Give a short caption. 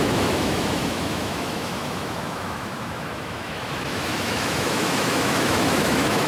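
Small waves breaking and washing up a pebble beach.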